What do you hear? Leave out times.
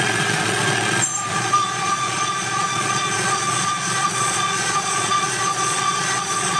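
DMC2 CNC mill's spindle driving a 6 mm end mill through 6061-T6 aluminium with coolant spraying.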